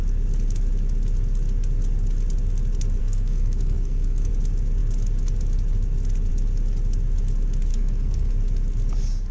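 Volvo EC140EL excavator's diesel engine running steadily, with sharp crackles from a burning brush pile over it. The engine sound eases slightly near the end.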